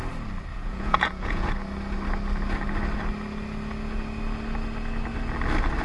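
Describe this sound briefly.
Motorcycle engine running under way, its pitch rising as the bike accelerates and dropping back at a few gear changes. Heavy wind rush on the helmet-mounted microphone grows louder as the speed builds.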